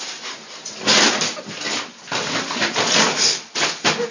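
Rhodesian ridgeback whining and moaning softly, with breathy huffs. It is the appeasing greeting of a dog with a bad conscience.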